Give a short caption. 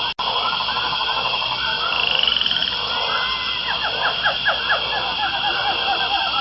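A night chorus of frogs croaking continuously, many calls overlapping, over a steady high trilling.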